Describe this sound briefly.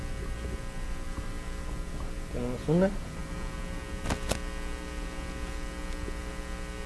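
Steady electrical mains hum on the sound system, running under everything.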